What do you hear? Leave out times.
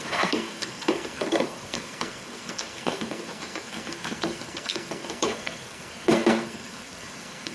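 Metal spoon stirring thick batter in a plastic tub.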